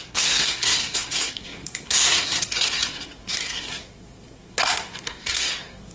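Loose plastic LEGO bricks clattering as hands sort through a pile on a tray, in several short bursts with brief pauses between them.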